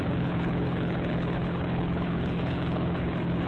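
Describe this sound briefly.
Tow boat's engine running steadily at towing speed, a constant drone under loud rushing wind and water from the wake.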